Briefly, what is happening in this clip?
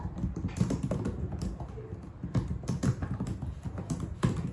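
Typing on an HP ProBook laptop's keyboard: a quick, irregular run of key clicks broken by brief pauses.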